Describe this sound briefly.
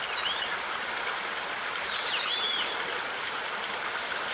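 Small birds chirping and calling repeatedly.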